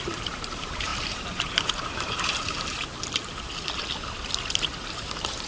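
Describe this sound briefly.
Kayak paddling: water splashing and dripping off the blades of a double-bladed paddle as it dips and lifts, in small irregular splashes and trickles.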